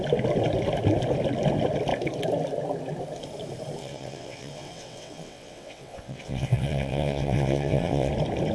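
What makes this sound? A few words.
water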